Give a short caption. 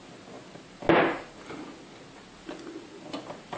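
A RAM stick being pressed into a motherboard memory slot.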